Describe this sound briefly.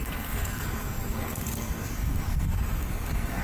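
Outdoor ambience.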